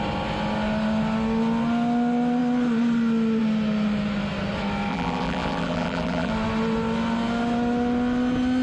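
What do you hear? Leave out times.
Sport motorcycle engine heard onboard while riding on a track.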